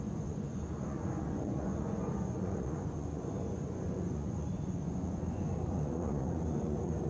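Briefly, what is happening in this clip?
Distant Boeing 737-700's CFM56-7B turbofan engines heard from the ground as the jet flies high overhead: a steady low rumble of jet noise. A thin steady high tone runs above it.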